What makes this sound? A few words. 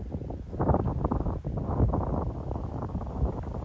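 wind noise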